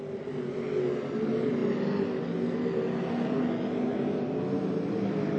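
Sprint car engines running at racing speed around a dirt oval: a loud, steady engine drone whose pitch rises and falls a little as the cars lap.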